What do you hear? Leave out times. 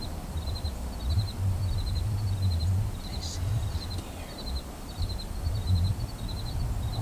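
Outdoor ambience.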